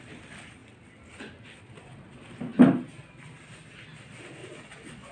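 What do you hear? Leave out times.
Thin plastic gloves crinkling and rustling as they are unfolded and pulled on by hand.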